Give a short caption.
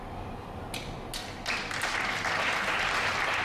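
Audience applauding: a few single claps.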